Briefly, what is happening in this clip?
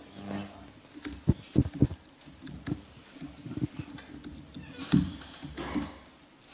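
Laptop keyboard typing: irregular key clicks and taps.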